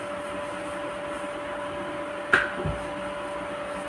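Steady humming of a small electric motor, like a fan or kitchen appliance, with a single sharp knock about two and a half seconds in.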